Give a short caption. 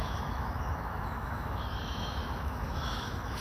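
Outdoor woodland ambience: a steady low rumble.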